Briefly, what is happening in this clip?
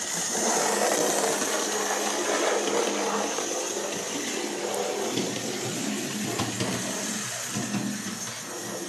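Digital (DCC) model railway locomotives running round the layout: small electric motors whirring and wheels rumbling on the rails, swelling and fading as the trains move.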